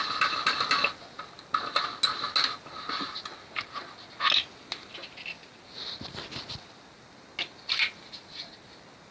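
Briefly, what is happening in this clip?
A few sharp metallic clicks and knocks from handling a homemade shotgun-shell sizing tool as a plastic shell is fitted into it.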